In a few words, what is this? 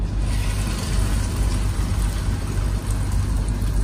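frying food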